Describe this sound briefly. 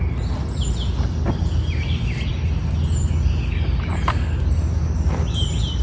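Outdoor ambience: small songbirds chirping in short, repeated calls over a steady low rumble, with a couple of sharp clicks.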